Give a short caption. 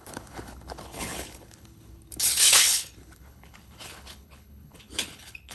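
Irregular handling noises: bursts of rustling and crunching, with short sharp clinks and knocks in between.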